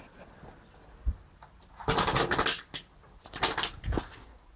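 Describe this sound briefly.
Barn swallow fluttering against the window, its wings beating on the glass and sill in quick rattling bursts.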